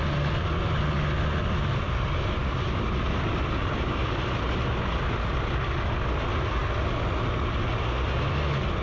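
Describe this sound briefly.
Suzuki FZ 50 moped's small two-stroke single-cylinder engine running steadily under way, heard together with wind and road noise on the handlebar-mounted camera.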